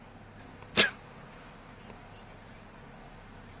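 A single short, sharp sneeze about a second in, over quiet room tone.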